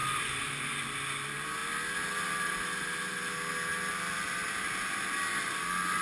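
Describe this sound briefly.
Snowmobile engine running continuously as it travels a groomed trail, its pitch dipping and climbing again a few times as it eases off and speeds back up.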